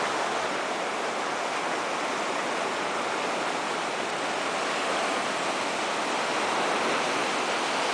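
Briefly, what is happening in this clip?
Ocean surf breaking and washing up the beach, a steady rushing of water.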